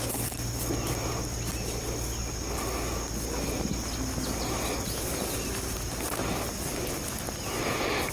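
Footsteps swishing through grass, with a steady high-pitched insect drone behind them.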